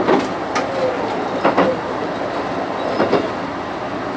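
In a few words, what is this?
train wheels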